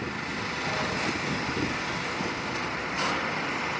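Steady engine noise from demolition plant: a diesel excavator and a dust-suppression water-spraying machine running.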